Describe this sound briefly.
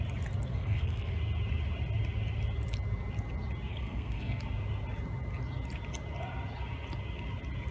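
A cat chewing and gnawing raw chicken wings: a run of small irregular clicks and crunches, over a steady low rumble.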